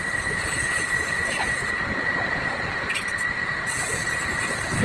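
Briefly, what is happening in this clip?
Gas welding torch flame hissing steadily, with a constant high whistling tone, while a leak in an aluminium radiator tank is welded with filler rod.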